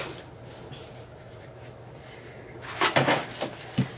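Mostly near silence, then a brief soft rustle about three seconds in and a light click at the very end, as a bundle of rolled, plastic-wrapped diapers and a cardboard base disc are handled on a cutting mat.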